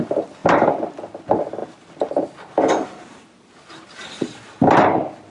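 Irregular knocks, bumps and scrapes of wood-framed corrugated metal shower wall panels being handled and set in place on a shower base, the longest scrape about four and a half seconds in.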